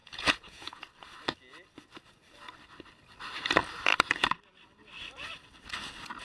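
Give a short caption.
Camera microphone handling noise: crackling and rubbing as the camera is jostled against fabric, with several sharp knocks.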